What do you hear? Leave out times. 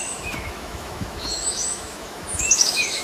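Small birds chirping in short, repeated phrases over a steady background hiss.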